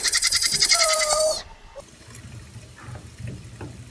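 A goat kid bleating once with a high, quavering cry that lasts about a second and a half. Only a faint low rumbling follows.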